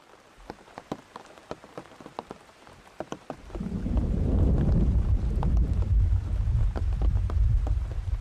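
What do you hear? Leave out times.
Heavy rain falling.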